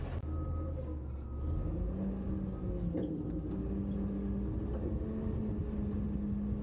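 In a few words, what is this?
garbage truck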